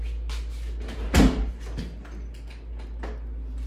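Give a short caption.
A door being opened and handled: a string of clicks and knocks.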